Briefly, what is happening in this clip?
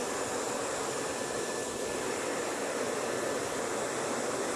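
Hair dryer on its high setting blowing air into a charcoal forge: a steady rush of air with a thin high whine.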